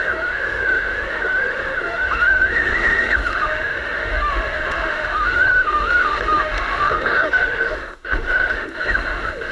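Electric motor and gear whine of a radio-controlled off-road truck driving over dry leaves, the pitch wavering up and down with throttle and load. It cuts out briefly about seven and a half seconds in, then picks up again.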